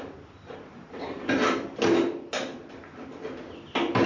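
A handful of irregular metal clanks and scrapes as bolts and a tool are worked at the sheet-steel cowl of a 1929 Ford Model A pickup, the panel briefly ringing with each knock; the loudest come about two seconds in and near the end.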